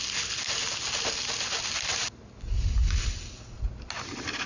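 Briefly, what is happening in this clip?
A thin plastic bag crinkling and rustling in several bursts as the dried green leaves inside are kneaded by hand and crushed to powder.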